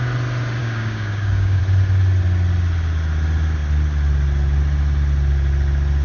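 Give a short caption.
Low engine drone from RC scale 4x4 off-road trucks driving, its pitch stepping and gliding up and down with the throttle.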